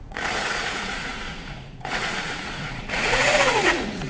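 Corded electric drill with a screwdriver bit driving a screw into white WPC (wood-plastic composite) board, run in three bursts, the first the longest.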